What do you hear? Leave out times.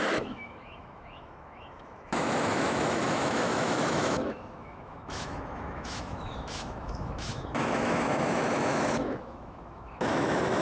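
Water jet from a hose spray gun rinsing a car's paintwork: a loud, even hiss that starts and stops several times as the trigger is pressed and released. In the quieter gaps there are short clicks.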